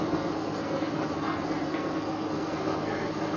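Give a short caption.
Cabin sound of a Nova Bus LFS hybrid bus with a Cummins ISL9 diesel and Allison EP40 hybrid drive.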